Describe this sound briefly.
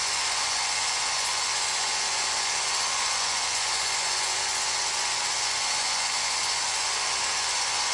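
Home-movie film projector running: a steady whirring motor with a constant hum.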